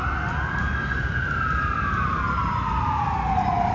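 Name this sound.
siren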